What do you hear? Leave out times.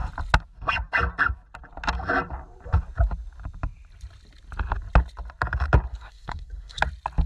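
Irregular knocks and bumps on a plastic kayak and its camera mount while a catfish is landed and handled, with short bursts of noise between the knocks.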